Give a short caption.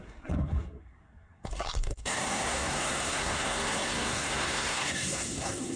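A few loud knocks and scuffles.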